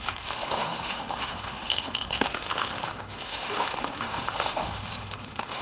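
Hands rummaging through a box of foil-wrapped chocolates, plastic toys and paper stars: continuous crinkling of the foil wrappers, with small clicks and taps as pieces knock together.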